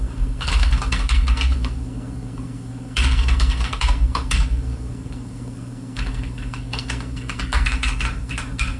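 Typing on a computer keyboard: three short runs of keystrokes with pauses between them, over a faint steady low hum.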